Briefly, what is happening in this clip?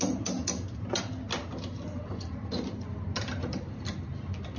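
Sharp metal clicks and taps of a chuck key and hand tools working the jaws of a four-jaw lathe chuck that holds a weld-repaired pinion gear.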